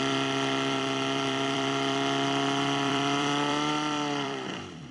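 Portable fire pump's engine running at full throttle with a steady high pitch, then throttled back near the end, its pitch falling away as it slows.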